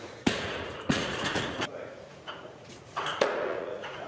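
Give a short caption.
Loaded barbell with rubber bumper plates striking the lifting platform.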